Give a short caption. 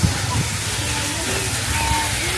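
Outdoor crowd ambience of background voices and splashing water, with a steady low hum.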